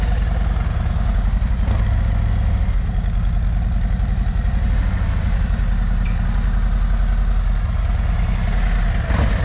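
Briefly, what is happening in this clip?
Milwaukee-Eight 117 V-twin of a 2024 Harley-Davidson Road Glide idling steadily.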